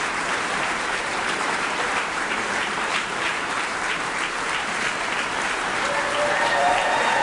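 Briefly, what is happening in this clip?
Audience applauding steadily.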